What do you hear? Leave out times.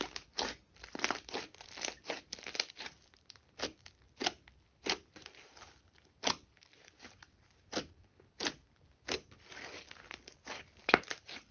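Glossy slime being stretched, squeezed and pressed by hand.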